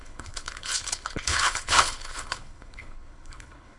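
A foil trading-card pack being torn open, its wrapper crinkling and crackling, loudest about one and a half to two and a half seconds in.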